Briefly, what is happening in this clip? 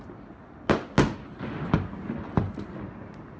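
Fireworks display.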